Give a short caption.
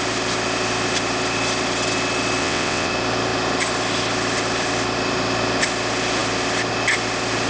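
Media blast cabinet in use: a steady hiss of air and abrasive from the blast gun stripping small pressed-steel toy truck parts, with scattered sharp ticks.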